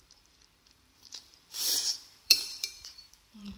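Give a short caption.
Metal chopsticks clicking against a ceramic plate.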